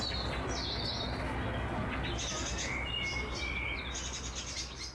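Birds chirping and trilling over a steady outdoor ambience, fading out near the end.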